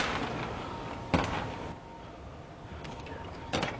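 Three faint knocks and clinks of steel being handled: a short bar of rebar lifted out of a cast-iron bench vise and a cordless compact band saw set down on a steel-topped workbench. The knocks come just after the start, about a second in, and near the end.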